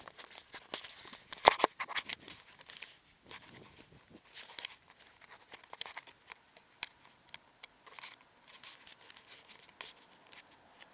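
Irregular crackling and rustling of the handheld camera being handled and carried on a walk, a dense run of sharp clicks with the loudest crack about one and a half seconds in.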